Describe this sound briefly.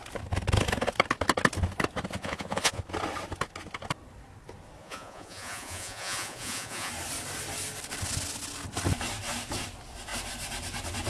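Hand scrubbing and wiping over stripped wood-veneer drawer fronts, a rough rubbing that swells and fades with each stroke.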